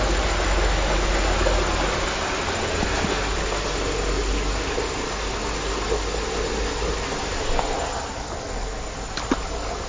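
Steady outdoor background noise: an even rushing hiss over a low rumble, with a constant thin high tone throughout and a few faint clicks near the end.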